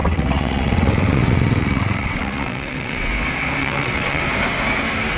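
Steady low vehicle hum with road noise, heard from a rickshaw rolling along a paved road. Near the end a louder motor sound comes in, its pitch dropping quickly as it passes.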